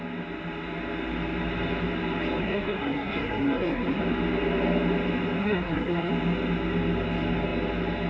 Vilnius, Lithuania, metallic stairs at the bridge
metallic staircase for pedestrians on the bridge. contact microphone recording
16 September